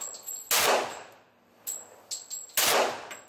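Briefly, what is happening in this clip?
Colt 1911 pistol in .45 ACP in slow aimed fire.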